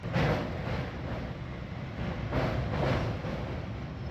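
Passenger train running onto a steel bridge, heard from inside a coach at an open window: the rumble grows suddenly louder about a third of a second in. Pairs of wheel clacks over rail joints come about every two seconds.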